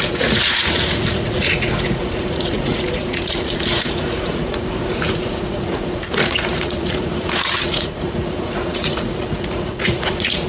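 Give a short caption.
Handfuls of soaked, rehydrated seaweed squeezed out in a plastic colander.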